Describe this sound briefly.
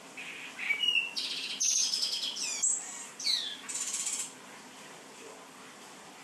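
Male black-and-white seedeater singing.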